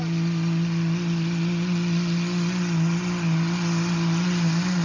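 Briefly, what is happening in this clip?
Diesel pickup trucks pulling a weight-transfer sled at full throttle, each engine holding a steady high-rpm note, with people's voices over the first truck.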